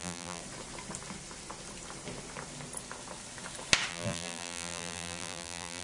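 Breadcrumb-coated bread slices frying in hot rice bran oil: a steady bubbling sizzle with light crackles. About three and a half seconds in comes one sharp pop of spitting oil, which the cook puts down to a drop of water from her hand falling into the oil.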